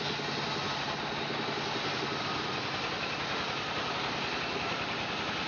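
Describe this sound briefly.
Belt-driven vertical band sawmill running steadily while rain tree timber is fed through its blade. It makes a loud continuous machine noise whose character shifts a few times as cuts begin and end.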